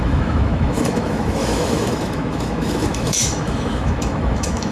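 Snap-off utility knife blade slicing through packing tape and cardboard on a box, a quiet rasping scrape with one sharper scratch a little over three seconds in.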